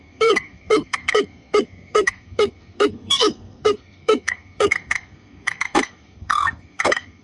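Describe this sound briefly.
Recorded calls of a watercock and a common moorhen calling together.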